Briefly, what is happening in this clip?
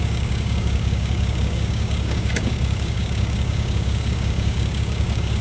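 Off-road 4x4's engine idling steadily, a low even rumble.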